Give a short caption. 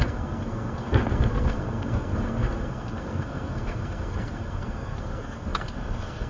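Car cabin noise while driving: a steady low road and engine rumble, with a few sharp clicks scattered through it.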